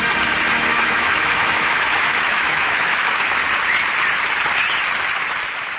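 Studio audience applauding, a dense even clatter of many hands that fades out near the end.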